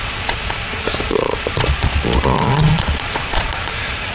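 A handful of computer keyboard keystrokes typing a word, bunched in the middle, with the sharpest tap about three seconds in, over a low steady hum. Two short low hums, voice-like, come between the taps.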